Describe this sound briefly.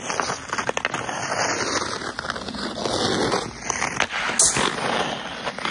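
Ice skate blades scraping and carving on rough outdoor ice as a skater glides and turns.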